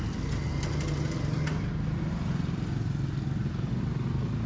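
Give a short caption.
Roadside traffic: a continuous low rumble of vehicle engines and tyres.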